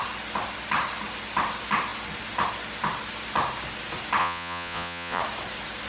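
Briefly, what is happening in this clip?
Kitchen knife chopping garlic on a cutting board.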